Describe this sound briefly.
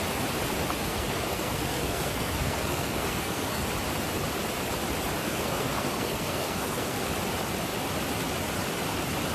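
Floodwater of a rain-swollen creek rushing steadily over rapids, an even wash of fast-moving water.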